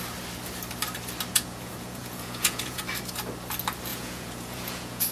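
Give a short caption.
Light, scattered clicks and small rattles of a USB flash drive being handled and pushed into a port on a USB hub, over a steady low hum.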